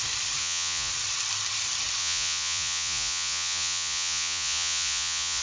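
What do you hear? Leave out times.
Chopped green beans sizzling steadily in hot oil in an aluminium wok over a high gas flame while being stirred with a wooden spatula, with a low steady rumble underneath.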